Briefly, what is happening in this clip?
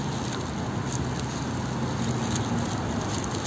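Steady hum of distant road traffic, with faint scattered ticks over it.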